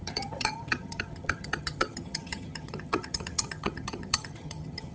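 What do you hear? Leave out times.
Glass stirring rod clinking and tapping against the inside of a glass beaker as melted gelatin is stirred.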